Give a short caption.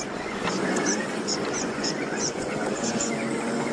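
Knife cutting tuna on a wooden block.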